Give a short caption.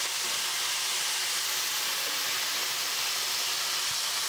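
Pork spare ribs sizzling on the hot grates of an offset reverse-flow smoker, a steady hiss of fat and mop sauce spattering as they are basted. The sizzle is the sign of a hot-and-fast cook, with the pit running at about 300°F.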